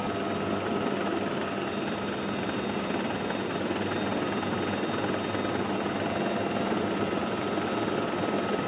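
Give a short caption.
Bell UH-1Y Venom helicopter running: a steady turbine whine over continuous engine and rotor noise.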